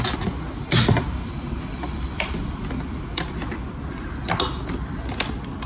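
Light clicks and knocks from a flat-iron hair straightener being handled and set on a glass tabletop. There are about half a dozen scattered clicks, and the loudest knock comes about a second in.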